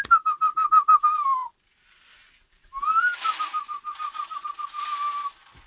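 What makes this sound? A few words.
whistling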